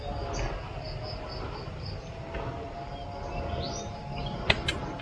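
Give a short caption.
Birds chirping in runs of short, quickly repeated high notes over a background of insects.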